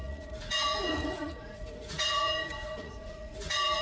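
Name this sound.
church bell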